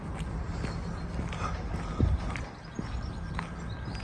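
Footsteps on a paved path, soft steps about every half second over a faint steady outdoor background, with one heavier low thump a little past halfway.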